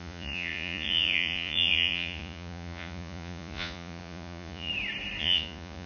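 Recorded dolphin whistles played through a laptop speaker: three quick downward-sweeping whistles in a row, then a pause with a couple of faint clicks, then one more whistle near the end.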